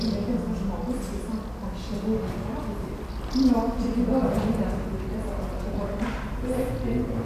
Petrašiūnai, Lithuania, monastery courtyard
in the courtyard of Pazaislis monastery.